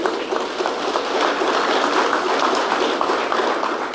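Audience applauding, a dense patter of many hands clapping that fades away near the end.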